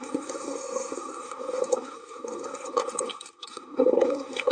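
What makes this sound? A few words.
board cleaning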